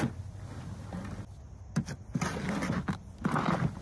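Shovel scraping through and tossing a gritty soil mix of gravel, pine fines, perlite, organic material and native soil in a wheelbarrow: a few separate crunching scoops, with a sharp clink about two seconds in.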